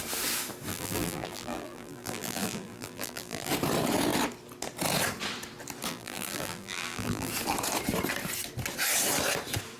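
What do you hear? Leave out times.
Cardboard shipping case being opened and unpacked: packing tape tearing and cardboard and sealed boxes rustling, scraping and being set down in irregular bursts.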